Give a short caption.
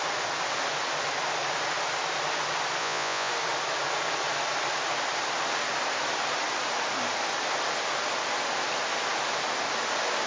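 Steady rushing of water, an even hiss that never breaks or changes.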